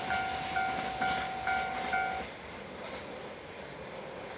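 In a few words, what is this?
freight train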